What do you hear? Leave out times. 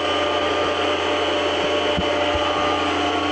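Tormach CNC mill running with its spindle turning a large cutter, while a high-volume flood coolant pump sprays coolant over the cutter and it splashes and drains through the enclosure. It is a steady whine over a continuous rush of spray.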